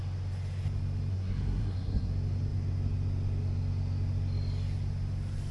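A wrench clanks once, sharply, against the garden tractor's steel frame. A steady low hum follows.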